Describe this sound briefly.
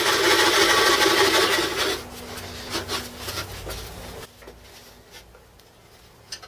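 Clicks, knocks and a brief scraping noise of steel parts being handled and clamped in a vise.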